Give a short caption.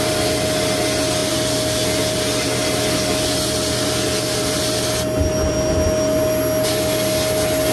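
Sandblast gun in a blast cabinet hissing steadily with a thin whistle as it blasts rust off a Daisy airgun's cocking lever.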